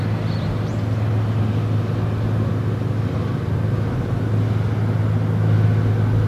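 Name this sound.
ship engine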